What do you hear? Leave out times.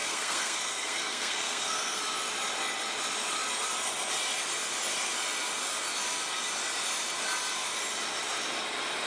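Grinding wheel in a machine spindle running steadily against the face of an automatic-transmission bell housing, a continuous even hiss of the wheel taking metal off across the whole surface.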